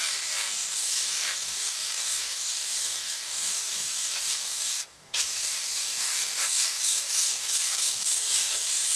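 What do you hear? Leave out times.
Aerosol can of foaming coil cleaner hissing as it is sprayed onto an air conditioner's evaporator A-coil, in long sprays broken by a few brief pauses.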